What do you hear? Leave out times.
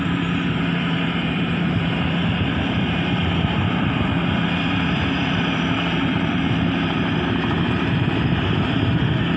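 A Kaset Pattana 'Ngoen Mee' rice combine harvester, powered by a Hino diesel engine, runs steadily under load while harvesting lodged rice. It makes a continuous engine and machinery drone that stays even throughout.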